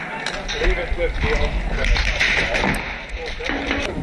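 Indistinct voices over steady rustling movement noise, with a few sharp clicks.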